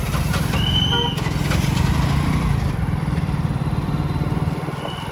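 Motorbike engine running while riding in street traffic, with a steady low pulse under road and wind noise. A short high beep sounds about a second in and again near the end. The sound briefly drops out just before the end.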